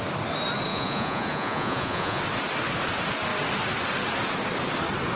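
Swollen stream in flood pouring over a road causeway: a steady, unbroken rush of water.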